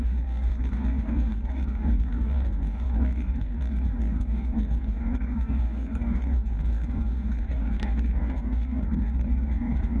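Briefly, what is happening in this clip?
Wind rushing over the microphone of a camera on a bicycle ridden at speed.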